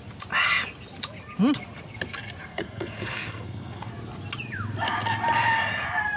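A rooster crowing, with a long call near the end, over a few sharp clicks from eating.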